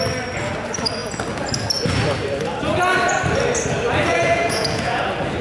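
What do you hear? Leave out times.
Basketball game in play: the ball bouncing on a wooden court amid people's voices calling out, in a large sports hall.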